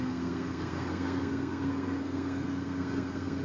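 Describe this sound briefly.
A motor running steadily at a constant pitch.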